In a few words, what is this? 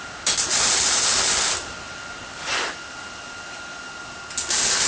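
welder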